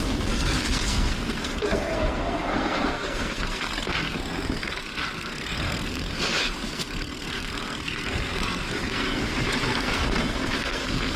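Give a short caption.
Mountain bike being ridden on a dirt trail: steady tyre and riding noise, with the bike knocking and rattling irregularly over bumps.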